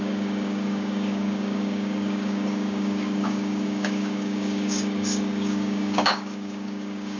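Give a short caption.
A steady electrical hum with a few sharp clicks.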